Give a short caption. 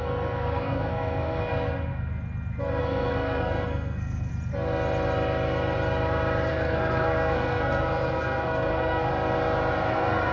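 Air horn of an approaching Union Pacific GE AC45CCTE locomotive sounding a steady chord of several tones: a long blast, a short one.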